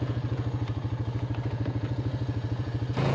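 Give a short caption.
Quad (ATV) engine idling steadily, with a few light clicks and knocks over it.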